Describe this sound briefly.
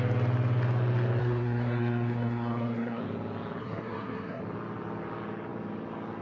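A formation of Beechcraft Bonanza single-engine propeller planes flying over, several piston-engine drones at slightly different pitches.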